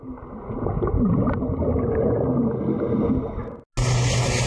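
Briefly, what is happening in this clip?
Muffled underwater noise from a camera in a waterproof housing, broken off abruptly by several cuts.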